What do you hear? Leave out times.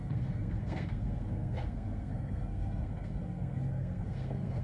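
A steady low rumble, with a few faint, short scrapes of a metal dental scaler picking paste off a model tooth.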